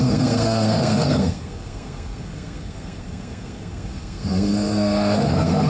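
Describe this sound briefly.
A man snoring.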